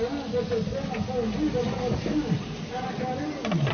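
Indistinct chatter of several people talking in the background over a steady hiss, with a single knock at the very start.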